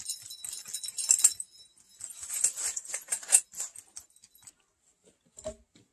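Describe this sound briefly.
Metal hardware on a carpenter's tool belt and harness jangling and clinking as he moves.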